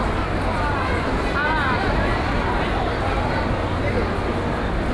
Taipei EXPO Park, Taiwan - Soundwalk
Walking through the bazaar, Various shops voices, Binaural recordings, Zoom H4n+ Soundman OKM II